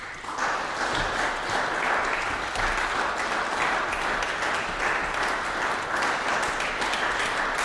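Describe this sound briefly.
Audience applauding.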